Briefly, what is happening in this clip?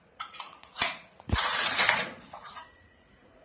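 Automatic taping machine running its cycle on USB charger shells.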